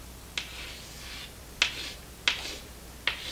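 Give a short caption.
Chalk on a chalkboard while figures are written.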